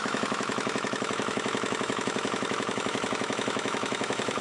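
Antique Yanmar diesel engine running at a steady speed, with a loud, rapid and even firing beat.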